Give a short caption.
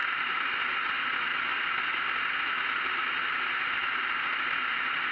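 Light aircraft in cruise flight: engine and airflow heard together as one steady, even noise with no change in pitch or level.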